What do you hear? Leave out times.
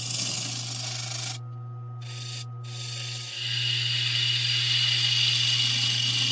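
Wood lathe running with a steady motor hum while a turning tool shaves the spinning monkey puzzle wood.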